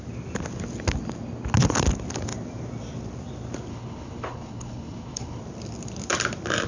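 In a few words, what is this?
camera handling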